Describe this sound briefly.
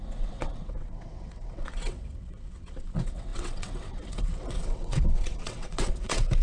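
Plastic wrap being torn and crinkled off a sealed Panini Diamond Kings hobby box of trading cards.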